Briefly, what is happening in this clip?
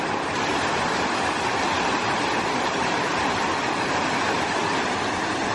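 Steady rushing of a river's water, close and loud.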